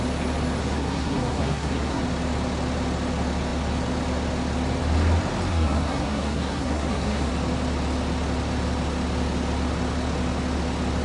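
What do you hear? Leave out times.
BMW M550d's diesel engine running at a steady idle as the driverless car creeps under remote-controlled parking.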